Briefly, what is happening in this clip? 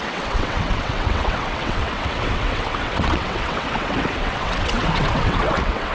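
Fast river water running past an inflatable kayak, with paddle strokes splashing, and wind rumbling on the microphone.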